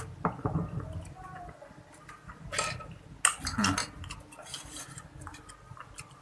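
A person eating crab noodles by hand: a few short slurps and sucking sounds from the fingers, with light clicks and clinks of crab shell and fingers against the plate.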